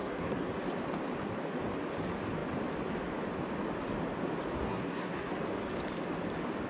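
Steady rush of a river flowing over a stony bed. Near the end, a single sharp knock of a rock being set against another rock.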